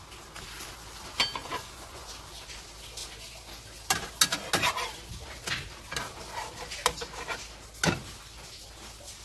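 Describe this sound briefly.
Metal spatula clicking and scraping against a nonstick frying pan while a pancake is flipped and lifted out.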